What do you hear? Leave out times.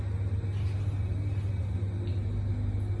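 Hitachi passenger elevator car travelling up one floor, heard from inside the car: a steady low hum.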